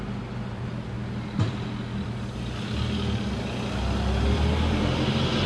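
Vintage car engine running slowly as the car rolls forward, growing louder in the second half as it comes closer. A single sharp click about one and a half seconds in.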